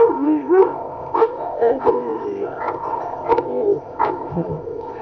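Several shelter dogs in kennel runs barking over and over, a bark roughly every half second, with wavering howls and whines between the barks.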